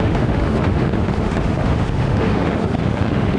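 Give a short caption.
DJI Phantom 2 quadcopter's electric motors and propellers buzzing steadily as heard from the GoPro mounted on the drone, with wind noise over the microphone.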